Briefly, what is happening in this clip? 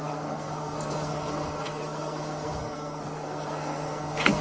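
A motor running with a steady, even hum.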